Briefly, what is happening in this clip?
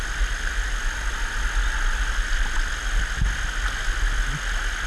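Steady rush of a fast river's current picked up by a GoPro camera's microphone, under a heavy low rumble and a faint high steady whine.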